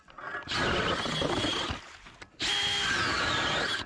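Brushless cordless drill driving an ice auger down through lake ice: a steady motor whine over the grinding of the cutter. It runs in bursts of about a second and a half, stopping and starting again twice.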